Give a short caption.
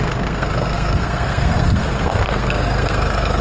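Jeep Wrangler JK's 2.8-litre four-cylinder turbodiesel running at low revs as it crawls over rock ledges towing a caravan.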